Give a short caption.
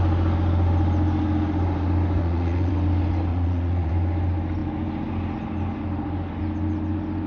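TransPennine Express Class 185 diesel multiple unit pulling away, its diesel engines running with a steady low drone that slowly fades as the train moves off.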